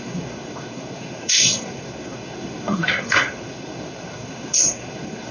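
Spice shaker jar shaken over a cooking pot in three short, sharp bursts, the middle one doubled.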